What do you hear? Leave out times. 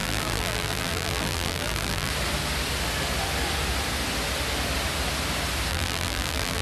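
A tall indoor waterfall, water streaming down a multi-storey wall, giving a steady, even rush of falling water.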